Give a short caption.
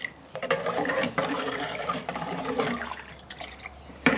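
Milk being poured into a clay pot of dissolved piloncillo syrup.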